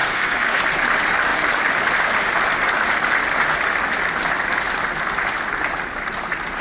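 Large audience applauding steadily.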